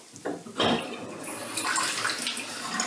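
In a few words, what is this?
dishes clinking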